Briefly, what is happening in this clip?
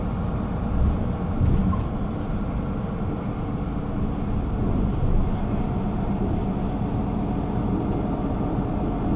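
Güleryüz Cobra GD 272 city bus engine running while the bus drives, its note rising and falling with the driving, with occasional low knocks and rattles.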